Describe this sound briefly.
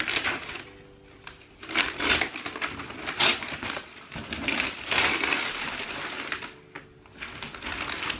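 Christmas wrapping paper being torn and pulled off a gift box, crackling and rustling in bursts with a few short pauses.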